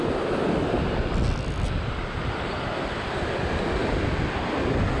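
Ocean surf surging and breaking over coastal rocks, a steady wash of water, with wind on the microphone.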